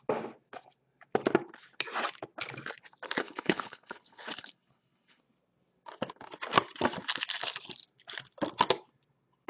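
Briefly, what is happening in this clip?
Trading-card hobby boxes being torn open by hand: plastic shrink wrap crinkling, cardboard ripping and wrapped card packs being handled and set down on the table, in irregular crackly bursts with two short pauses.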